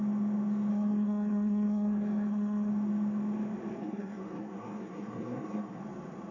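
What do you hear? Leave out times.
Victor DCM-4 vertical band saw running in its high speed range without cutting.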